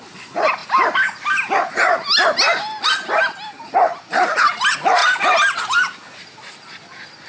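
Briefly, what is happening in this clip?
Jack Russell terriers barking and yipping in rapid runs of short barks as they race around.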